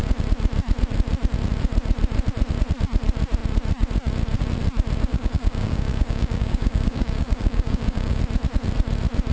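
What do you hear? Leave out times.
Powered paraglider trike's engine idling behind the seat, a steady low pulsing running at an even rapid rate while the pilot readies the wing.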